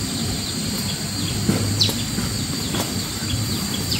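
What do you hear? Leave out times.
Forest ambience: a steady high insect trill.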